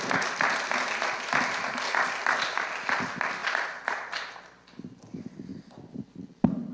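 Congregation applauding, the clapping dying away about four seconds in. Near the end, two sharp thumps.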